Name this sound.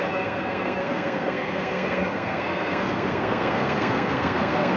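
freight train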